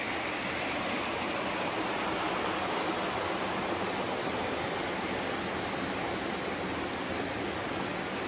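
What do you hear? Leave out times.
Waterfall and the water pouring over the rock below it: a steady rush of falling water.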